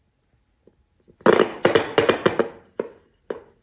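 Glass bottle spun by hand on a flat painted board, knocking against it in a quick run of knocks for about a second, then a few single knocks as the spin goes on.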